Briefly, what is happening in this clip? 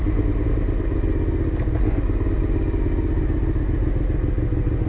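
Suzuki Gladius 400's V-twin engine running under the rider at low road speed. Its note climbs gradually and drops back several times as the throttle is eased on and off.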